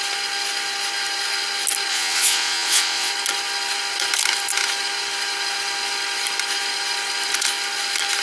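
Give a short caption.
Irregular sharp clicks and taps of a small screwdriver and small metal lighter parts being handled on a work surface, over a faint steady hum.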